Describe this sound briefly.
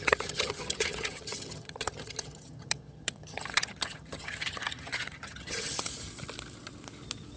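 A plastic spice packet crinkling as it is handled, with scattered sharp clicks and several short rustling stretches.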